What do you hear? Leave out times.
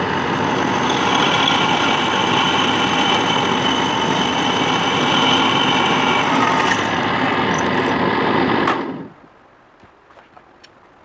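Scattered clicks and knocks of steel parts and a tape measure being handled.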